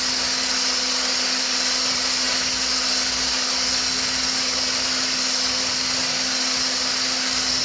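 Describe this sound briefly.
Mueller electric hand blender with a small coil whisk attachment running steadily at constant speed, whipping a lotion mixture to thicken it.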